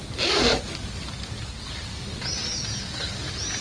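A short rustling scrape about half a second in as the homemade cardboard-and-foil solar cooker and its pot bag are handled. Later come two faint, high chirps, typical of a small bird.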